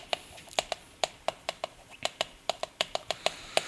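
Chalk writing on a chalkboard: a quick, irregular run of sharp taps and clicks as the chalk strikes the board stroke by stroke.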